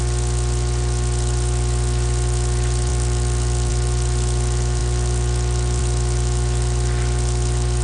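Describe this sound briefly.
Steady low electrical hum with a constant hiss, picked up by a webcam microphone.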